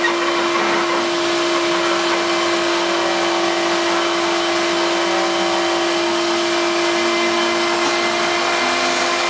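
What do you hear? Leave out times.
Vacuum cleaner running steadily, its hose held at the cut of a CNC milling machine, together with the machine's router spindle giving a steady high whine as it mills balsa and plywood.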